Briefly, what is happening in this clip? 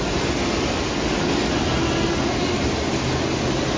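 Stainless-steel subway train passing underneath, a steady noise of wheels and running gear on the rails.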